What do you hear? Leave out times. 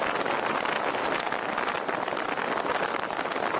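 Road and wind noise of a moving car, heard from a camera mounted on its roof.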